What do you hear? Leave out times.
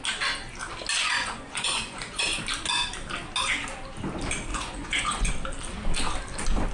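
Close-up eating sounds: a metal fork and clam shells clinking and scraping on a ceramic plate, with noodles being slurped and chewed and many small wet clicks throughout.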